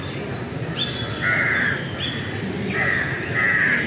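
A crow cawing three times: one harsh caw about one and a half seconds in, then two close together near the end, with a few short, faint bird chirps between.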